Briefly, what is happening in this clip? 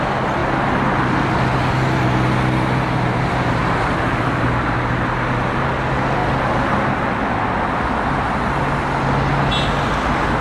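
Street traffic: cars running past steadily.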